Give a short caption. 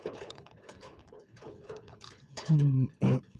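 Irregular clicks, knocks and light clinks of small hard items being handled.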